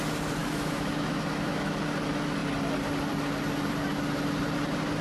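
JCB backhoe loader's diesel engine running steadily at raised revs, with a thin high whine above it; near the end the revs ease down and the whine falls with them.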